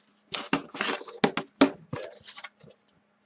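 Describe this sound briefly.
Handling noises as a sealed trading-card box is opened and a metal tin is taken out and its lid lifted: a busy run of clicks, scrapes and rustles of cardboard, wrapper and tin.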